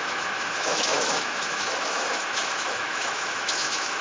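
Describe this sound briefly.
Water from a hose spray nozzle, fed by a submersible pump from a 50-litre poly tank, spraying and splashing onto the plastic hull of an upturned boat.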